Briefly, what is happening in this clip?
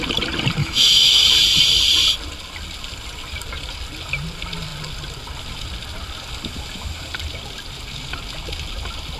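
A scuba diver's breathing heard underwater through the regulator.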